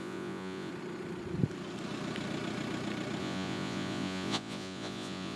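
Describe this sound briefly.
A river in flood rushing past.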